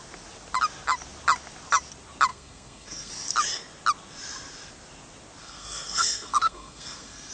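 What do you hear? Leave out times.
Toads in a mating ball giving short, sharp croaking chirps.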